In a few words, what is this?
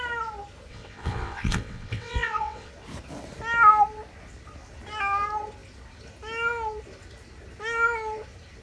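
cat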